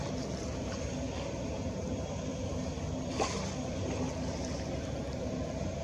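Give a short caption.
Tour boat's engine running steadily, heard from on board.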